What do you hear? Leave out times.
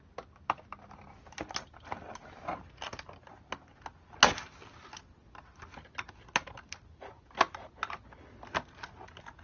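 Scissors snipping the wire twist ties that hold a plastic toy playset to its cardboard packaging, heard as irregular sharp clicks and snaps with small plastic knocks in between.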